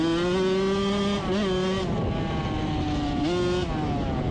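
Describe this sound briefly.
Dirt bike engine revving hard, its pitch climbing and falling again and again as the bike accelerates and backs off.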